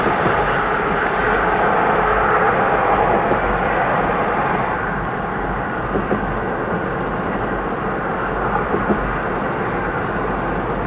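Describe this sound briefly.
Steady tyre and road noise of a car driving on a multi-lane road, with a low rumble underneath.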